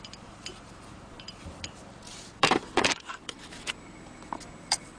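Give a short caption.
Cast-iron hand-crank wheel of a Willcox & Gibbs sewing machine being handled and turned by hand: irregular metallic clicks, knocks and light scrapes, with a few louder knocks scattered through.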